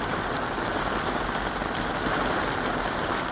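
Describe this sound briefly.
Torrential rain pouring down steadily.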